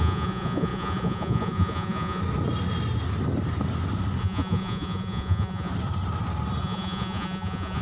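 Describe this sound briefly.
Steady engine drone and road noise of a slow-moving vehicle, heard from on board, with a thin steady whine above it. Short high-pitched beeps sound now and then.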